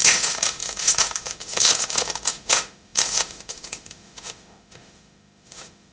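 Foil wrapper of a hockey card pack crinkling and tearing as it is opened, in a run of quick crackly bursts for about three and a half seconds, then dying down to a few faint rustles.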